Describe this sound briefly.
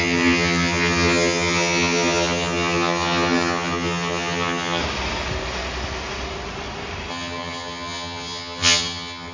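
Transit bus running close by.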